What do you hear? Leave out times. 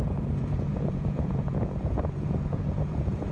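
Tuk-tuk engine running at a steady speed as the three-wheeler drives along, with rattling from the open cab and wind noise.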